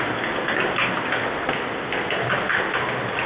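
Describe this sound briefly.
Computer keyboard typing: faint, irregular key clicks.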